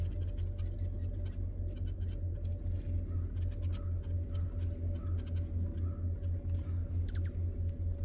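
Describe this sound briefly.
A loud, steady low hum with a rapid flutter, from an unseen source, runs under a few faint, short, high chip notes of small birds feeding at a feeder table.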